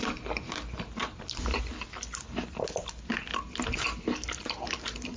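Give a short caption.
Close-miked biting and chewing of Magnum ice cream bars: the hard chocolate-chip shell cracks in sharp crunches, with chewing in between.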